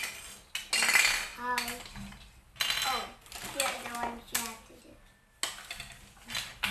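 Hard plastic toy cradle parts being handled, clattering and knocking together on a tile floor in a series of short bursts.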